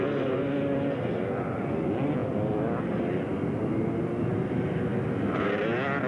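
Several ATC three-wheeler racing engines revving, their pitch wavering up and down as the riders work the throttle. The engines get louder and higher near the end.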